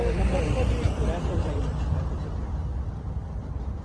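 A heavy dump truck passing close by on the road: a low engine rumble with tyre and road noise, loudest near the start and fading as it moves away.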